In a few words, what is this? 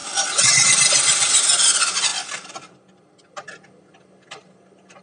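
cordless screwdriver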